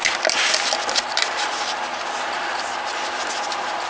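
Three sharp knocks from the camera being handled in the first half second, then a faint steady hum of room tone.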